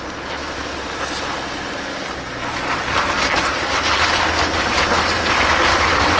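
Toyota LandCruiser 300's twin-turbo V6 diesel running under load as it crawls up a rutted gravel climb, with tyres crunching over stones. It grows louder about halfway through as the vehicle comes up close, then cuts off abruptly at the end.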